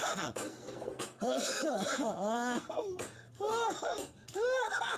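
People laughing and coughing in short bursts, with scattered sharp clicks and clinks.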